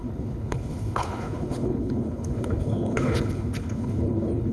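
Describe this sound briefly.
Pickleball paddles hitting a plastic ball and the ball bouncing on the hard court: about a dozen sharp pops at irregular intervals.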